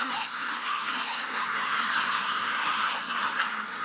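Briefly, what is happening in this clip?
A large flock of domestic ducks, mostly white Pekins, quacking all at once in a dense, continuous chorus.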